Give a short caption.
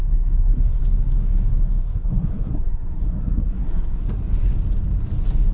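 A BMW car running at low speed, heard from inside the cabin as a steady low rumble of engine and tyres.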